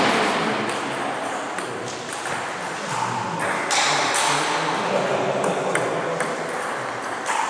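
Irregular, sharp clicks of a table tennis ball striking bats and the table, heard in a large sports hall.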